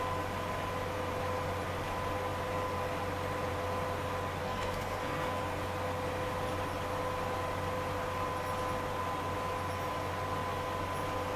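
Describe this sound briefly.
Steady road and engine noise inside a vehicle's cabin while driving at highway speed, with a constant whine and a low hum running under it.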